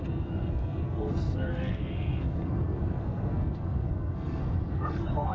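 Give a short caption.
Steady road and engine noise heard from inside a moving minivan's cabin, with muffled voices in the background.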